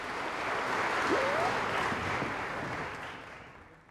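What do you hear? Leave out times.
Concert-hall audience applauding.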